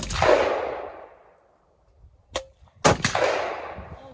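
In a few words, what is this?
rifle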